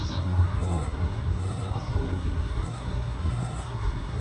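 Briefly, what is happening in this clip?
Dark-eyed juncos calling: thin high chips repeated throughout.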